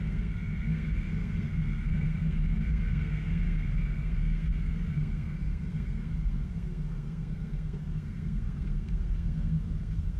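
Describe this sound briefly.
A car driving, heard from a camera mounted on the front of the car: a steady low rumble of engine and road noise with a faint high whine over it through most of the stretch.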